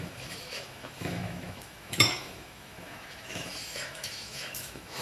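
A metal spoon clinks once, sharply, against the dishes about two seconds in, amid faint soft sounds of eating; otherwise near silence.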